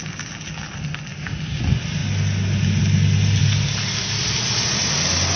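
Airbus A319 jet engines on approach, a rushing noise with a low rumble that grows steadily louder as the airliner closes in. A short thump about one and a half seconds in.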